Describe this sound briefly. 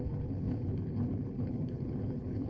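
Steady road and tyre rumble from a bicycle being ridden, picked up through a handlebar-mounted action camera, with a few faint clicks and rattles from the bike.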